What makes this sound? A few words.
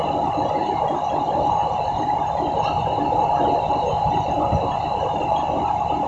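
room noise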